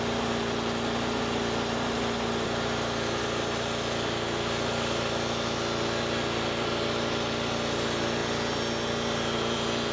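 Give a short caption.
Portable bandsaw mill running steadily, its band blade cutting lengthwise through a mesquite log as the sawhead travels along it.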